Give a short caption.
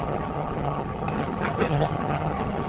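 Steady mechanical drone of restaurant ventilation, with background voices and a few light clinks of chopsticks against dishes.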